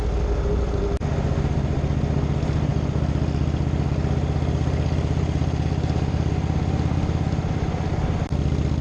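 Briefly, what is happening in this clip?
Indian Chieftain motorcycle's V-twin engine running on the move, its note stepping up and down several times with throttle and gear changes.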